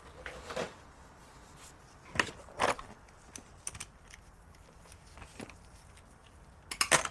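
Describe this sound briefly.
Handling noise at a workbench: scattered clicks and knocks as tools are picked up and set down.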